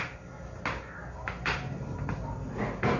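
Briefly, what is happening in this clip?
Plastic rolling pin flattening bread dough on a granite countertop.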